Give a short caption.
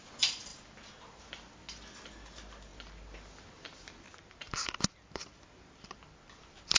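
African grey parrot making beak clicks and crackles at close range, irregular and sharp.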